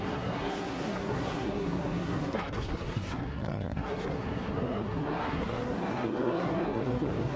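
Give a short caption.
Loud, steady wind rush of tandem skydiving freefall, buffeting the microphone of a handheld camera.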